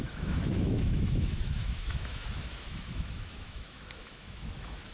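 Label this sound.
microphone wind noise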